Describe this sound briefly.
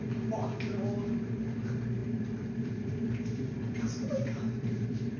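Steady low hum of an electrical appliance running, with a few short knocks.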